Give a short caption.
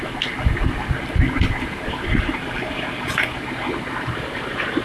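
A sheet of paper being folded and pressed flat by hand on a wooden tabletop.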